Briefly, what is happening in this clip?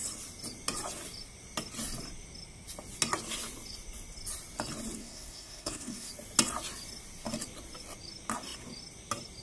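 A spatula knocking and scraping against a stainless steel pot as fish pieces, lemongrass and shallots are stirred, with the food sizzling in the pot. Crickets chirp steadily in the background.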